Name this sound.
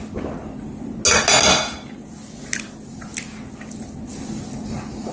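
cutlery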